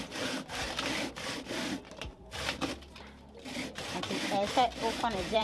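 Cassava being grated by hand on a punched sheet-metal grater: quick rasping back-and-forth strokes, about three a second, with a short lull near the middle.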